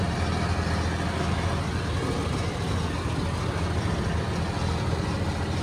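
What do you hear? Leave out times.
John Deere 5050D tractor's three-cylinder turbo diesel engine running at a steady, unchanging pitch while pulling a 7-foot rotavator through the soil. Its speed holds with no drop under the load.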